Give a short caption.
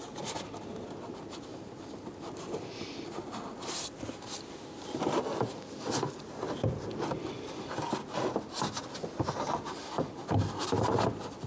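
Hands handling plastic under-hood parts.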